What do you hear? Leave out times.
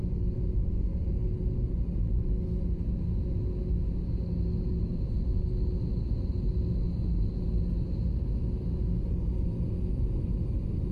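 Steady cabin rumble of an Airbus A320neo taxiing, from its Pratt & Whitney PW1127G geared turbofan engines at taxi power. A constant low hum runs through it, with a faint high whine that fades in and out.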